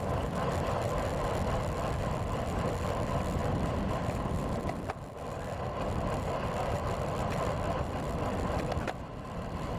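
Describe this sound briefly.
Steady rush of wind over a bike-mounted action camera's microphone, mixed with tyre and road noise from a road bike at speed on wet asphalt.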